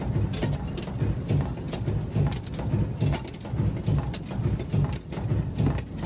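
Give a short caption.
High-speed fastener-making machine running at production speed: a continuous, rapid metallic clatter of many quick knocks over a pulsing low rumble.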